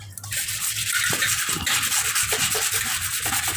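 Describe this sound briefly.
Soapy scrubber scouring a stainless steel sink basin.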